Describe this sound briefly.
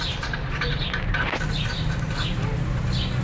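Small birds chirping in the background, many short high chirps over a steady low hum.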